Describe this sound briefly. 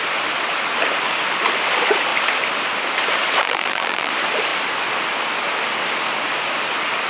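River water running steadily over rocks and shallows.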